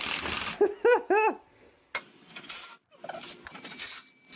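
Cordless DeWalt impact driver hammering on a seized, rusted bolt in short bursts, working it loose, with three short squeaks about a second in.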